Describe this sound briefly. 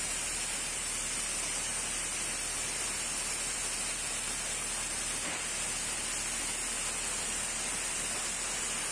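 Steady, loud hiss of airless spray-painting equipment at work, with an even high, bright hiss and no breaks.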